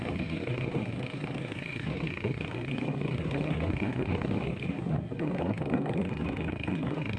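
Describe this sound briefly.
Steady running noise of a vehicle on the move: engine hum mixed with road and wind noise, continuous and unbroken, with a steady high whine running through it.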